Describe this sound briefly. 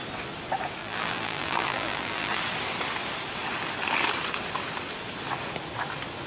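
Rustling of tall grass and dry banana leaves as a person pushes through the grass and handles a cut banana trunk. It comes with scattered sharp crackles and snaps.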